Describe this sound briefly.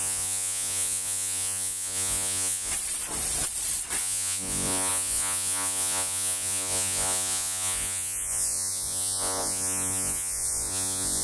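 High-pressure washer jet blasting mud off a truck's wheels, mudguards and spare tyre: a loud, steady hiss whose tone keeps changing as the spray moves over rubber and metal, with a steady low hum underneath.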